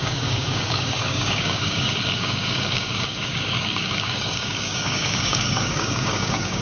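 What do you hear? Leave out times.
Small circulation pump running steadily while water gushes and bubbles through tubes into a plastic tank, with a low hum under the noise of the water.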